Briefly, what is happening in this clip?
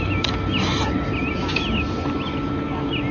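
Small birds chirping over and over in the background, short quick notes throughout.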